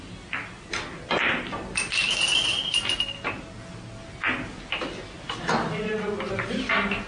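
Billiard balls clicking sharply as they strike one another, the loudest strike about a second in, followed by a brief high ringing and a scatter of smaller clicks.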